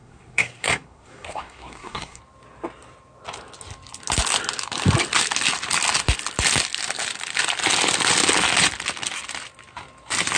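A few light clicks, then plastic shrink-wrap crinkling and tearing as it is picked open and peeled off a DVD case, with a brief pause near the end.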